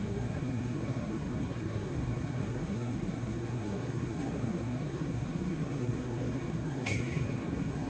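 Steady machinery and ventilation hum of a ship's engine control room, even in level, with a faint steady tone. A single light click about seven seconds in.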